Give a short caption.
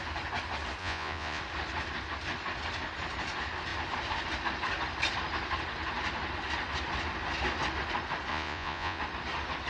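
Steam locomotive hauling a freight train: continuous exhaust chuffing and hiss over a low rumble and the clatter of wheels on rail joints.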